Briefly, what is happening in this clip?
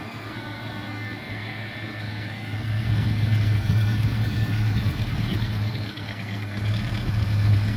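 Vintage police cars' engines running in a queued line.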